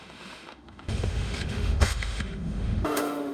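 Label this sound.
spray can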